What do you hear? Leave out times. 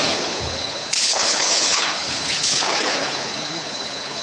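Stainless steel cut-to-length line running, a steady mechanical noise with a thin high whine.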